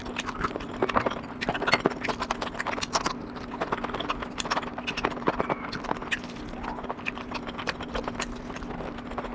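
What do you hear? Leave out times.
Close-miked eating sounds: dense, wet chewing and mouth clicks and smacks, with a low steady hum behind them.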